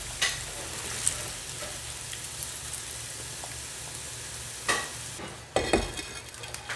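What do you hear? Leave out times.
Diced carrots and potatoes sizzling steadily as they fry in oil in a pan, with a wooden spatula scraping and tapping against the pan now and then.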